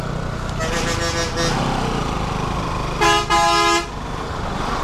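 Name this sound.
vehicle horn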